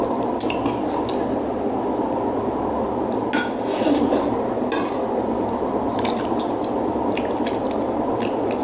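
Close-up eating sounds: wet chewing and lip smacks as a person eats rice and fish from a spoon and by hand. Short sharp clicks come about half a second in and again around three and a half to four and a half seconds in, over a steady background noise.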